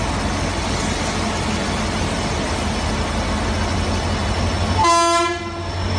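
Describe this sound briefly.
WDP-4 class diesel locomotive running with a steady low engine rumble as it moves through the station.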